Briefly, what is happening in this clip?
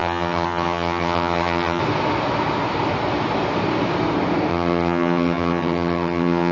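MTR M-Train metro car running through a tunnel, heard from inside the car: a steady rumble from the wheels and running gear, with the traction motors' whine gliding up and down in pitch.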